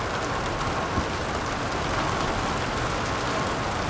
Berlin Bürknerstr., backyard window - light ice rain, thunder